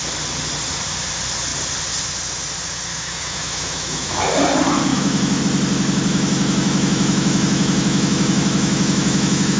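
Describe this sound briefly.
Compressed-air paint spray gun hissing as it sprays.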